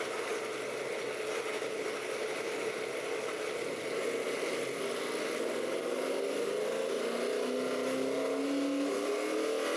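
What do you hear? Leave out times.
Ford 351 Windsor small-block V8 crate engine running on a test stand.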